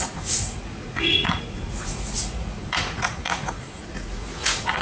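Scattered light clicks, taps and rustles of hands handling things on a workbench, with one sharp click about halfway through and a quick run of clicks near the end.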